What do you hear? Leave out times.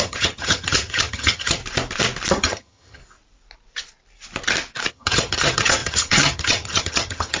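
A deck of tarot cards shuffled overhand in the hands, the cards flicking and slapping against each other in rapid runs of small clicks. Three spells of shuffling, with short pauses between them.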